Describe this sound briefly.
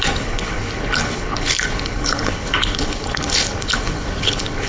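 Close-miked chewing and wet mouth sounds of a person eating rice and steamed hilsa fish by hand, with scattered short sharp clicks throughout.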